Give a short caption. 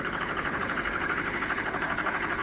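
Pasquali 996 tractor's Lombardini LDA 672 air-cooled diesel engine running steadily at a constant speed, with a rapid, even firing beat.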